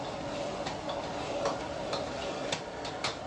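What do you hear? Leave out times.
Metal ladle clinking and scraping against a wok as braised pieces are stirred in their sauce, over a steady rushing kitchen noise.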